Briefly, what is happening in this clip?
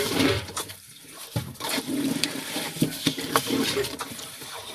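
Manual diaphragm bilge pump worked by hand lever to prime a 12V centrifugal ballast pump: repeated strokes with water gurgling and sloshing through the pump and hoses, and sharp clicks between strokes.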